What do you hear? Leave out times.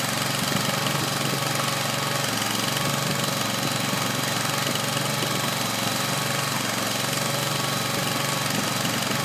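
Kohler 25 hp gasoline engine running steadily at an even speed, driving a small 25-cubic-foot feed mixer as it tumbles hay.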